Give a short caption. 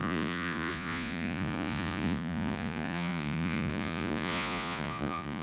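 Enduro dirt bike engines revving hard, the pitch rising and falling with the throttle as the bikes climb rough rocky trail.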